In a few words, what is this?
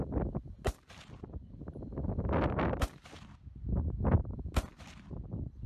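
rifle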